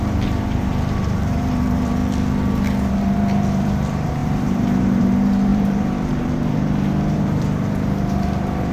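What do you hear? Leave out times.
Industrial machinery running with a steady hum made of several held tones over an even hiss.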